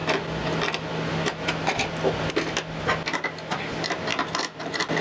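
Hand wrench tightening hex nuts on threaded rod against a plywood plate: a run of small, irregular metallic clicks and ticks, over a low steady hum.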